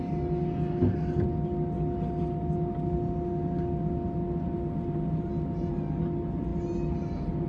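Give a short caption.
Airliner cabin noise: engines and air systems humming steadily, several constant tones over a low rumble, with two short knocks and faint voices in the background.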